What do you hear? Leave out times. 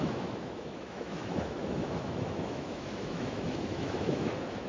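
Wind buffeting the microphone.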